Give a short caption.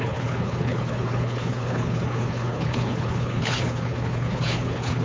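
Dishwasher running its wash cycle: a steady motor hum with water swishing and spraying inside the tub.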